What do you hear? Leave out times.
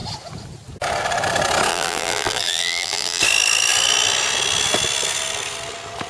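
1990s Air Beam electric RC car's motor whining as it drives, with tyre noise.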